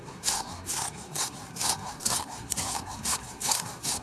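A serrated ring fish scaler scraping the scales off a barbel, stroke after stroke against the lie of the scales, about two to three short scrapes a second.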